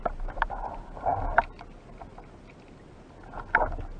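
Underwater clicks and knocks with short rushes of water noise from a wooden speargun, its shaft and line being handled as a freshly speared fish is pulled in. The loudest cluster comes near the end.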